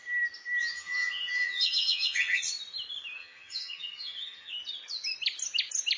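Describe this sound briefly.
Sikatan londo songbird singing.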